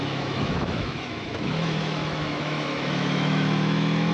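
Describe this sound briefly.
Kawasaki Versys 650 parallel-twin engine under way, its pitch rising and falling again and again as the throttle opens and closes.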